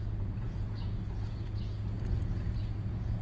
Grenzallee, Neukölln, Berlin - under bridge
under the bridge at Grenzallee, Neukölln. sounds from the nearby scrapyard, a ship is loaded with scrap metal.
(Sony PCM D50, DPA4060)
Deutschland, European Union, 30 May 2013, 15:10